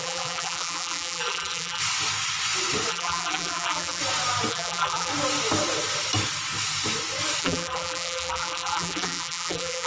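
Fenugreek leaves, green chillies and ginger-garlic paste sizzling in hot oil in a kadai while a spatula stirs them, knocking and scraping against the pan a few times.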